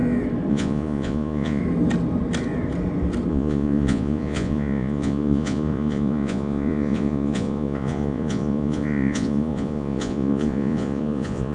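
Manual hedge shears clipping the leaves of a topiary bush. The blades close in an irregular run of sharp snips, about two a second.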